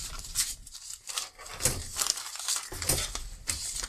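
Clear plastic parts bag holding a model-kit sprue crinkling as it is handled, in short irregular crackles.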